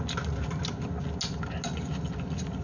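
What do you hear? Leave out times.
Eating sounds: chewing, with scattered light clicks and taps of a spoon and chopsticks against the bowls.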